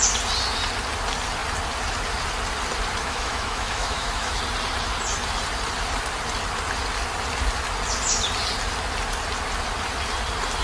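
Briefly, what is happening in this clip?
Heavy rain falling steadily, an even hiss.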